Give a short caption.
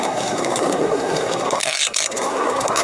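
Busy workshop sounds during car body work.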